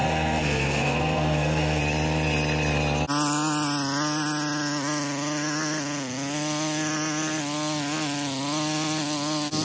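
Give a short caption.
Stihl multi-tool power head with its edger attachment running as the blade slices a line through thick turf, the engine note rising and dipping with the load.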